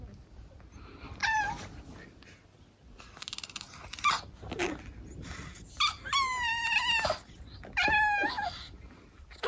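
A lilac point Siamese kitten gives three high meows while a tabby kitten pins it in a play-fight. The first meow is short and falling, the second about five and a half seconds in is long and wavering, and a third follows just after. Soft scuffling of paws on fabric runs between the calls.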